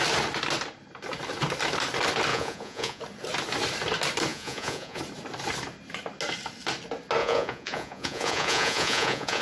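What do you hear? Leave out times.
Brown paper shopping bag rustling and crinkling as it is handled and opened, in irregular bursts of crackle with short pauses between them.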